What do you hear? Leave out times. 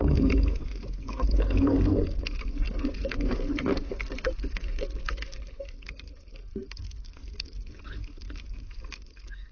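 Water rushing and bubbling around a camera carried underwater by a swimming spearfisher: a muffled, low rush that swells and fades in surges, with a few knocks.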